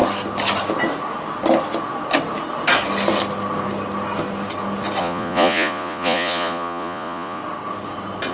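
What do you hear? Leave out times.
A perforated metal ladle stirs and scrapes crumbly sweet aval puttu (flattened rice with jaggery and coconut) around a metal pan. Irregular scrapes and clinks come against the pan's bottom and sides, over a faint steady hum.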